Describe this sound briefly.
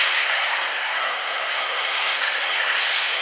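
Cirrus SF50 Vision Jet's single turbofan engine running at idle on the ground: a steady rushing hiss with a faint high whine, swelling and easing slowly.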